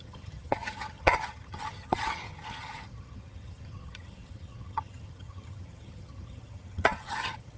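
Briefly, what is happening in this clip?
Spatula scraping and knocking inside a steel bowl while cooked clam fry is scooped out onto a plate, in scattered short strokes with pauses between.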